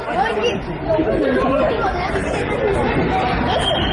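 Overlapping voices of several people talking and calling out at once in a sports hall.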